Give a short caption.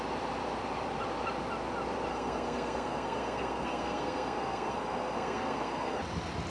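Steady low hum of a con-ro cargo ship underway, heard from on deck.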